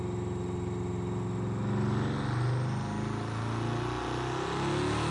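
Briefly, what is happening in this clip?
Twin-turbo stroker Hemi V8 of a Chrysler 300 SRT8 running on a chassis dyno.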